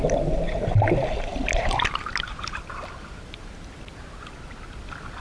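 Pool water heard through a submerged camera: a muffled rush of bubbles for about two seconds, then a few sharp splashes as it breaks the surface, then quieter lapping and sloshing of the pool water.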